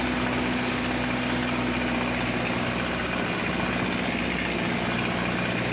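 Outrigger boat's engine running steadily while underway, with a constant hiss of water and wind.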